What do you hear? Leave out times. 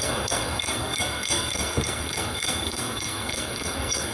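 Fingertips and nails tapping on a partly filled glass bottle of Smirnoff Ice.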